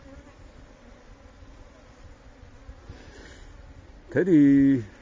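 A swarm of Asian honeybees (Apis cerana) clustered on a tree branch, buzzing as a low, steady hum.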